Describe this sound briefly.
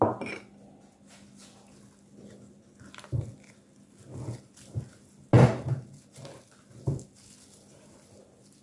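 Silicone spatula stirring and scraping a stiff mashed-potato and flour mixture in a glass bowl, with irregular soft knocks against the bowl.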